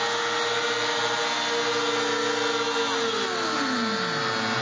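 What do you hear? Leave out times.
Sportbike engine held at a steady high rev during a burnout, the rear tyre spinning against the pavement. A few other engine notes swoop down in pitch and climb back up.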